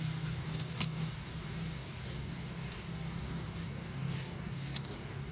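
A steady low mechanical hum, like an engine running, with a couple of brief sharp clicks about half a second in and about four and a half seconds in.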